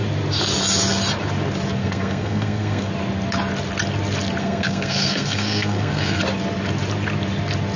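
Fingers mixing and pressing rice into pork blood stew on a wooden plate, soft wet handling sounds with a few sharp clicks scattered through, over a faint steady low hum.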